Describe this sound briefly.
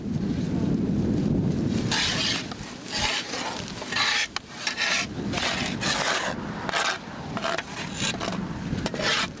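Several steel shovels digging into and scraping through wet soil, a quick irregular run of scrapes and gritty thuds as the earth is shovelled in.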